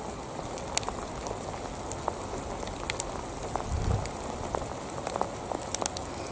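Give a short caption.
Steady rain.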